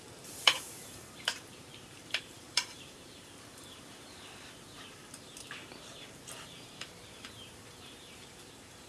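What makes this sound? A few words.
spoon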